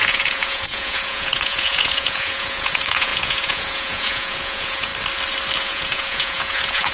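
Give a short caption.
An LCD monitor being reassembled by hand.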